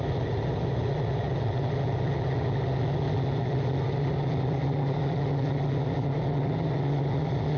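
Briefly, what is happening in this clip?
Waste oil burner firing steadily.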